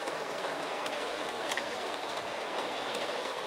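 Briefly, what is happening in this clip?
00 gauge model trains running on the layout's track: a steady rolling hiss of small metal wheels on rail, with faint scattered clicks.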